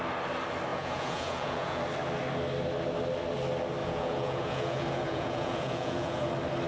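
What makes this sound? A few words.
aircraft engine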